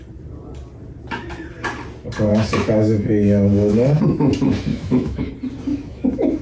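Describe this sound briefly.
Voices in a small room: a low murmur.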